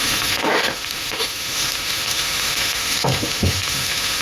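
Sliced oyster mushrooms sizzling in hot sunflower oil in a wok on high heat, with a steady hiss. In the first second a knife scrapes the last pieces off a plastic cutting board into the pan, and a few sharp knocks come about three seconds in.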